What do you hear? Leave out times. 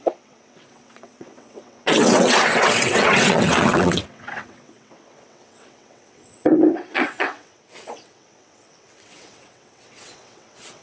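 Water splashing and gushing in a series of bursts.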